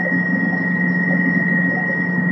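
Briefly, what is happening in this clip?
Subway car standing in a station with its doors open: its equipment gives a steady high-pitched whine over a low hum and an even rush of air noise.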